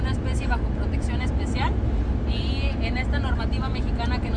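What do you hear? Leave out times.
Steady low road rumble inside a moving vehicle's cabin, with a woman talking over it throughout.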